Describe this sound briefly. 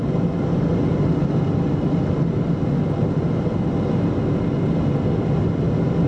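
Boeing 777-200 jet engines at takeoff thrust, heard inside the cabin: a loud, steady rumble through the takeoff roll and climb-out.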